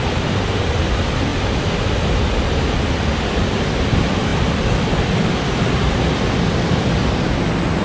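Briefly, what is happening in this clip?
Gollinger Wasserfall rushing: water pouring from a rock cave and splashing down over boulders into a pool, a steady even rush.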